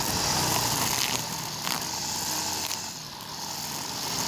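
Honda brush cutter's small engine running at high speed, with a steady buzz and hiss, as the spinning head trims grass; two sharp ticks come about one and two seconds in, and the engine note eases a little about three seconds in.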